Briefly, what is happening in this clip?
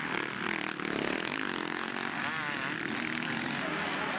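Motocross dirt bikes racing, their engines revving up and down as riders throttle over the jumps.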